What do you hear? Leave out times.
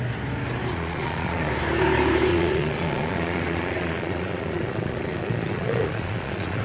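A motor vehicle engine running steadily, a low even hum, under the scratchy rubbing of coarse 100-grit sandpaper worked by hand over body filler on a car door.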